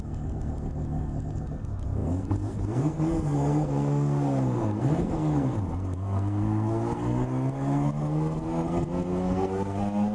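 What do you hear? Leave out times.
Highly modified Mazda 10A peripheral-port rotary engine in an RX-3, heard from inside the cabin.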